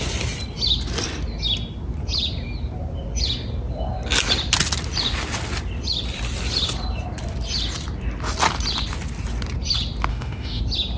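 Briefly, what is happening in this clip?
Small birds chirping on and off throughout, with a few sharp snips of hand pruning shears cutting through leafy plant stems, the loudest sounds here.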